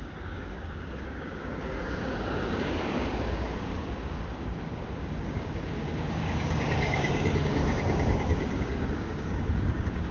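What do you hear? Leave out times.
Road traffic: cars passing one after another along a street.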